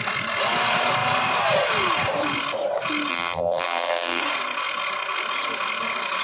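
Electric motors and gearing of a radio-controlled excavator whining as it swings its boom and lowers the bucket to dig, the pitch rising and falling with each movement.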